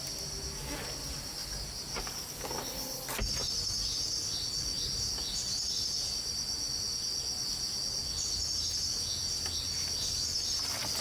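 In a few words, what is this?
hammer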